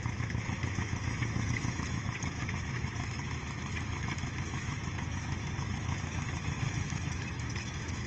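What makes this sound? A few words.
tourist train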